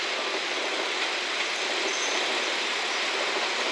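JNR KiHa 47 two-car diesel railcar running past along the station tracks: a steady rushing of its running gear on the rails.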